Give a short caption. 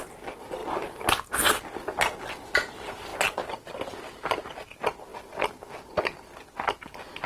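Close-miked chewing and biting of BHC fried cheese balls: an irregular stream of crunches and crackles from the fried crust as they are chewed.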